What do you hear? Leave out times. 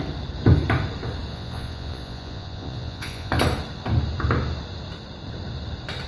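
Metal clanks and knocks of a lug wrench and 17 mm socket being worked on a car wheel's lug nuts to loosen them.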